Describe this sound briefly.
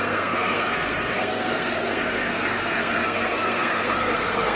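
Hair dryer running steadily while a puppy is dried after its bath.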